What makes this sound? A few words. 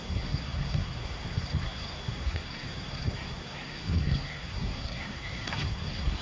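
cricket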